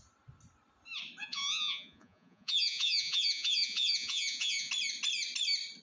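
Ring-necked parakeet calling: a few short wavering whistled calls, then a rapid run of shrill repeated notes, about four a second for some three seconds. A single sharp thump near the end.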